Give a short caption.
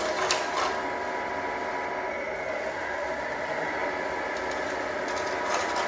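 1/14 Tamiya Grand Hauler RC semi's drivetrain running under load as it slowly drags a pull sled: a steady mechanical whine.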